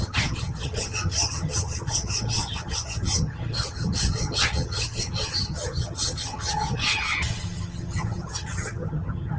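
Small hand wire brush scrubbing rust and grime off a rusty bench vise, faint quick back-and-forth strokes with a short pause about a third of the way through, stopping shortly before the end.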